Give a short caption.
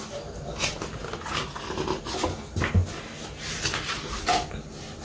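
Hardcover book being handled and opened: soft rustles and light taps of the cover and paper pages turning, irregular.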